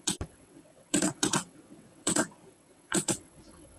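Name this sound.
clicks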